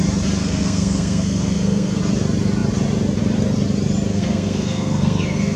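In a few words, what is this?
engine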